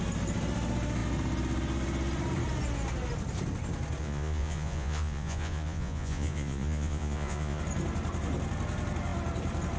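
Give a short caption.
Ursus C-330M tractor's two-cylinder diesel engine running steadily, with whining tones that rise and fall in pitch several times over its low throb.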